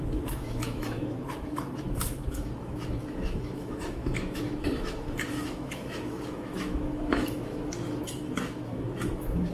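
Close-up eating sounds of people eating mutton curry and rice with their fingers: irregular wet clicks of chewing, lip smacking and finger licking, over a low steady hum.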